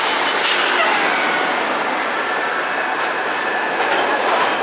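Elevated subway train running past on the rails, a steady loud rumble with a faint squeal of wheels, mixed with a city transit bus running at the stop.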